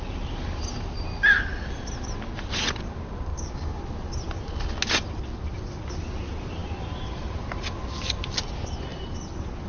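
Outdoor woodland ambience: scattered small bird chirps over a low steady rumble, with a few short sharp sounds about 1.5, 2.5, 5 and 8 seconds in.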